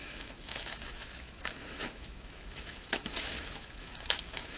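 Plastic shrink-wrap on a CD case being picked at and peeled off, crinkling with irregular crackles and small snaps, the sharpest about four seconds in.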